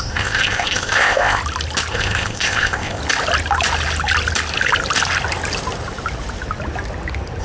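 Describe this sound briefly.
Shallow stream water splashing and trickling as hands work in it, coming in irregular louder spells with quieter stretches of flowing water between.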